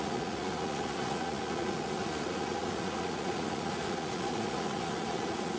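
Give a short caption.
Steady drone of an aircraft's engine heard from inside the cabin, several fixed tones over a constant rushing noise.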